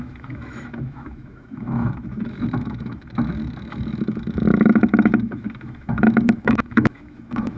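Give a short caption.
Farr 280 sportsboat going through a tack under sail.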